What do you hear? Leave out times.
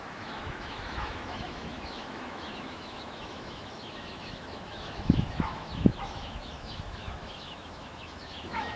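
Outdoor ambience of small birds chirping continuously.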